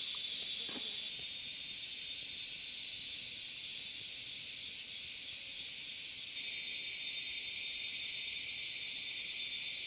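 Forest insects buzzing in a steady high-pitched chorus, growing louder and fuller about six and a half seconds in.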